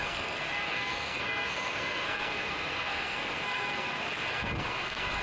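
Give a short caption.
City street traffic noise: a steady mechanical hum holding several steady tones.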